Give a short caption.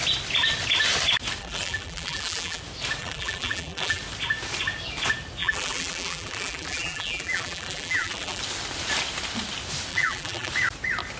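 Forest birds calling: short downward-sliding chirps and fast runs of repeated high notes.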